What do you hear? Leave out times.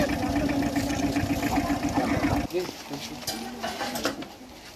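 Indistinct outdoor voices of several people over a steady low hum and background noise.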